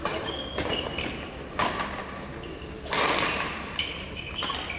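Badminton rackets striking the shuttlecock in a rally, several sharp hits echoing around a large sports hall, the loudest a little after three seconds in. Short high squeaks of shoes on the court floor come between the hits.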